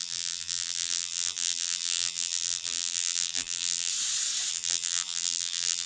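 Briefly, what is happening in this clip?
Sliced onion and chopped tomato frying in hot oil with mustard seeds, cumin and ginger-garlic: a steady sizzle, the tempering for a sambar, with a few light taps of the spoon as it is stirred.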